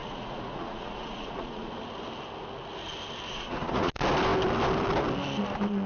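Loud, steady hiss of rain and wet-road noise picked up by a dashcam microphone inside a car, even in level throughout.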